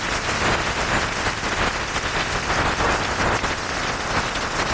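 Road and wind noise inside a moving car: a steady rushing hiss with a faint crackle.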